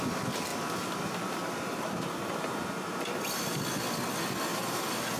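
Air-conditioning condensing unit starting up on its newly replaced contactor: over a steady machinery hum, a click about three seconds in as the power comes on, then the unit runs with a higher whine added. It coming on and running shows the new contactor is wired correctly and the transformer and fuse were not blown.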